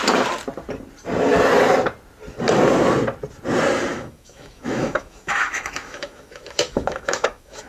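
A wooden box rubbing and scraping on a wooden workbench in a series of short strokes as it is handled and turned, with a couple of sharp clicks from its metal fittings.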